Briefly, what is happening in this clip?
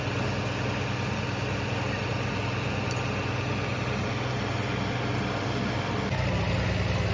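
Kobelco truck crane's diesel engine running steadily at a low idle.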